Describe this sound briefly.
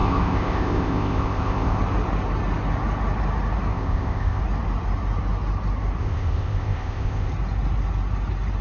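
Diesel locomotive horn sounds two short blasts.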